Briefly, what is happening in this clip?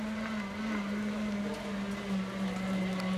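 Toyota HiAce rally van's engine running steadily at low revs as the van rolls slowly on a gravel road.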